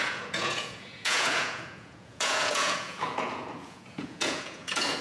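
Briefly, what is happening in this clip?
Washed dishes being packed into a plastic washing-up tub.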